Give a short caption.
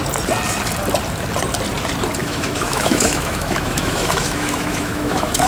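Small lake waves lapping at the shore, with irregular small splashes over a steady background hiss.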